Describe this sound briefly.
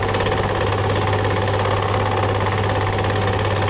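Film projector running: a steady, fast, even clatter from the film transport over a constant low hum.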